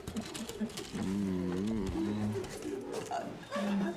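A person's voice drawing out a long, wavering low note for about a second and a half, starting about a second in, among many short clicks and handling noises.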